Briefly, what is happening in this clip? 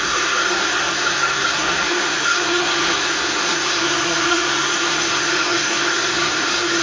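Bixler 3 foam RC plane's brushless electric motor and propeller running under throttle in flight, a steady high whine. Its pitch steps slightly down and back up a few times as the throttle changes.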